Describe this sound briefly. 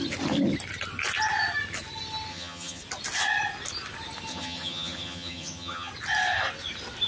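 Chickens clucking faintly.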